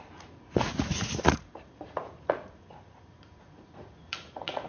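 Handling noise from the audio interface, microphone and cable being moved about: a loud rustling scrape about a second in, then a few light knocks.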